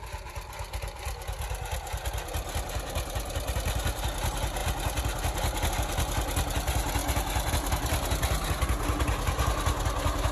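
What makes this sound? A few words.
tractor engine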